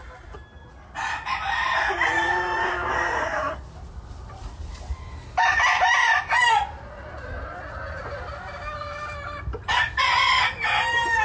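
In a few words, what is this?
rooster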